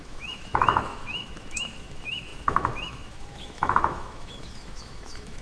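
Autumn forest ambience: a steady patter of rain, and a bird singing a string of short rising notes, about two or three a second, for the first half. Three short rattling bursts stand out, about half a second in, near the middle and just past it.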